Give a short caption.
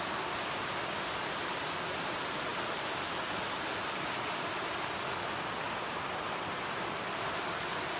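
Steady rush of water tumbling over river rapids.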